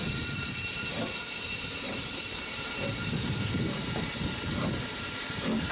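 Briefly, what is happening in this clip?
Two-cylinder steam locomotive, BR Standard Class 9F 2-10-0 No. 92203 Black Prince, starting a train.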